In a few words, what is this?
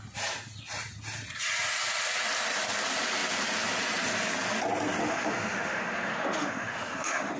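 sizzling pan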